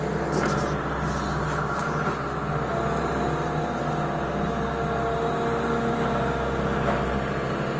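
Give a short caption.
Hydraulic excavator's diesel engine running steadily while it works.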